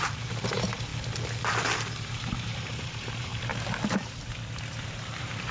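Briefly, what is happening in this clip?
Steady low rumble of wind buffeting a body-worn camera's microphone.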